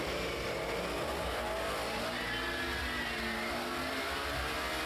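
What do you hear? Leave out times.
Suzuki SV650 V-twin revving hard through a burnout, its rear tyre spinning with a loud rushing hiss and the engine pitch rising and falling, echoing off concrete tunnel walls.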